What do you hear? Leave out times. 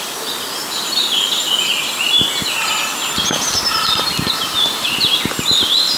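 Small songbirds chirping and twittering in repeated bursts over a faint background hiss, with a few sharp clicks.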